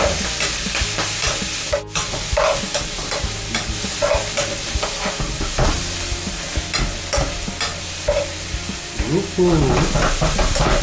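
Cabbage and onion sizzling as they are stir-fried in a frying pan with pork and scallion oil, with a metal ladle and tongs scraping and clinking against the pan. A sharp clack just after the start is the loudest sound.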